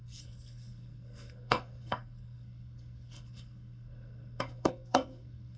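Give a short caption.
Wooden ash bowl being set down on a steel lathe bed.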